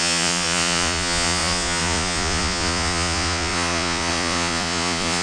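Mercedes-Benz OH 1836 coach's diesel engine pulling away down the road, a steady low rumble, mixed with motorbikes passing close by.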